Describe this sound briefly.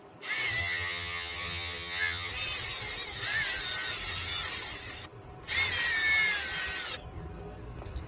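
Cordless drill spinning a small bit wrapped in steel wool in short runs, its pitch rising and falling as it is started and stopped. It is scouring green corrosion out of the pins of an outboard motor's wiring connector.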